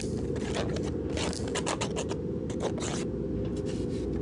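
Short, irregular scraping and scratching sounds against wooden floorboards, over a low steady rumble.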